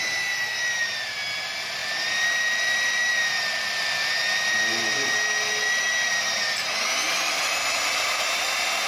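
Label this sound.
magnetic drill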